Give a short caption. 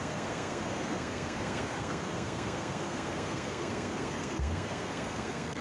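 Fast mountain river rapids rushing steadily over rocks.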